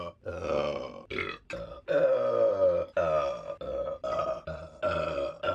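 A woman burping loudly: a rapid string of about seven to nine burps, some short and some drawn out for half a second or more, with brief breaks between them.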